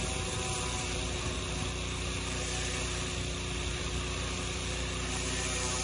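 Pressure washer running steadily while a turbo-tip nozzle on an extension wand sprays water onto aluminum siding to strip chipped paint: a constant spray hiss over a steady motor hum, unchanging throughout.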